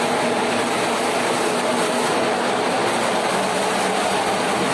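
Steady rushing air noise with a faint low hum, unchanging throughout.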